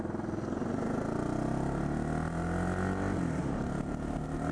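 Single-cylinder engine of a 2012 KTM 690 Duke motorcycle pulling away and accelerating, its pitch climbing. About three and a half seconds in the pitch drops as it shifts up a gear, then it climbs again.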